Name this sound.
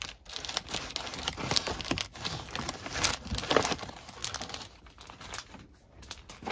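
wrapping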